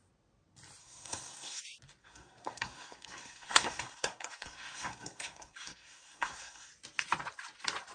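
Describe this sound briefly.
Toy packaging being handled and opened by hand.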